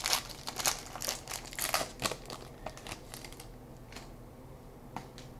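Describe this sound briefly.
Baseball card pack wrapper crinkling and tearing as it is opened by hand.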